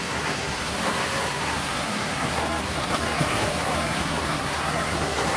龍門村, Huxi Township - Wave
At the beach, sound of the Waves, There are boats on the sea
Zoom H2n MS+XY
Penghu County, Taiwan, 21 October, ~11:00